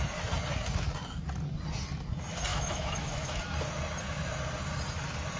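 Steady, low diesel-like engine rumble from a radio-controlled model wheel loader as it drives through dirt.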